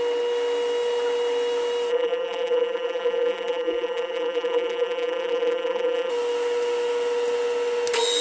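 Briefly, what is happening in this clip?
Small metal lathe running with a steady hum while a tool turns brass stock held in a collet. Three spells of louder, higher cutting noise come while the tool is in the cut.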